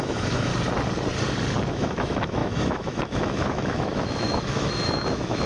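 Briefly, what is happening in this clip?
Motorcycle riding at road speed: a steady low engine drone under heavy wind noise on the microphone.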